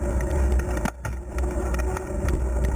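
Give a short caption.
Wind buffeting a GoPro's microphone inside its waterproof housing, held out on a selfie stick from a moving bicycle, with a heavy low rumble. A faint whistle slowly rises in pitch through the ride, and there are a few sharp knocks.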